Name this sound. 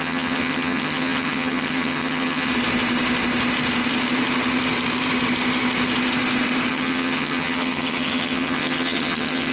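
stand mixer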